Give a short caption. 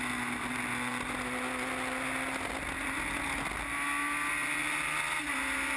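Formula BMW single-seater's 1.2-litre four-cylinder engine at racing speed, heard onboard.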